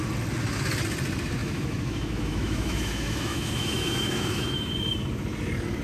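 Steady road and engine noise of a moving vehicle, heard from inside the cabin, with a faint high steady tone for a few seconds mid-way.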